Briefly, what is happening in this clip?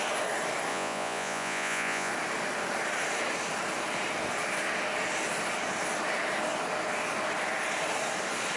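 Jet airliner engines running at a busy airport.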